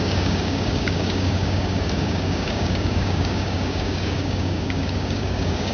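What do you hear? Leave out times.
Heavy typhoon rain, a steady rushing hiss with a few faint drop ticks.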